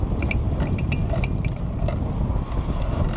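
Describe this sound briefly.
Wind buffeting the microphone.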